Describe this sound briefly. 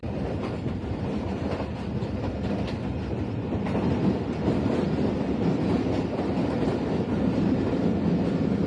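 Moving passenger train on the Pakistan Railways Thall Express: a steady rumble with wheels clattering irregularly over the rail joints.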